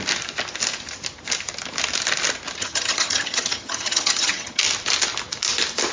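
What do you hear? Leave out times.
Clear plastic packaging bags crinkling as they are handled, with irregular sharp crackles.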